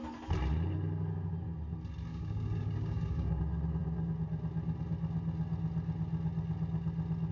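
A Toyota Tundra pickup's engine is cranked by the starter for under a second, catches suddenly and flares up. It then settles into a loud, steady idle with a regular throb, heard from behind the truck near the exhaust.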